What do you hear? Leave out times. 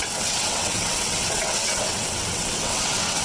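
Chicken keema and chopped onions sizzling as they brown in an aluminium pot over a gas flame, stirred with a metal spoon that scrapes against the pot a few times.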